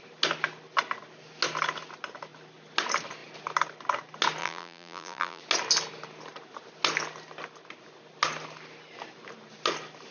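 A heavy metal spoon whacks the skin of a halved pomegranate held cut side down over a stainless steel bowl, about eight sharp strikes one every second and a half. After each strike come small clicks of seeds dropping into the bowl as they are knocked out of the fruit.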